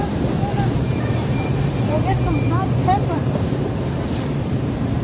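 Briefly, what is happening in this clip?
Supermarket background: a steady low hum of the store, with faint distant voices now and then.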